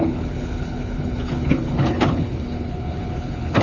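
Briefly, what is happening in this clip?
Tata Hitachi Shinrai backhoe loader's diesel engine running.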